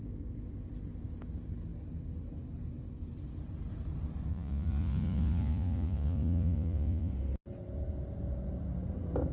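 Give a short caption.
Car engines rumbling low and steady as vehicles roll slowly past.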